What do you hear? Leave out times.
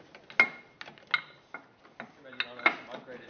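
Ratchet wrench clicking in short irregular runs, with light metallic clinks, as the bolts holding a motor mount to the engine are unscrewed.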